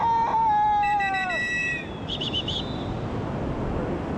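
Whitewater rushing steadily, with rafters whooping over it: a long high yell that falls away at the end, overlapped by a second, higher call, then a short warbling cry about two and a half seconds in.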